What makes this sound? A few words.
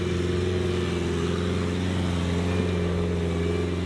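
buggy engine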